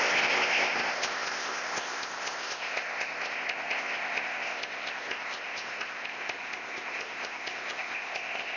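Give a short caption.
Audience applauding.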